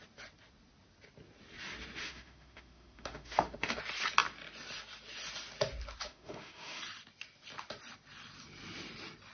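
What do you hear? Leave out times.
Cardstock being handled, folded and pressed flat by hand, with the crackle of backing strips being peeled off double-sided Scor-Tape.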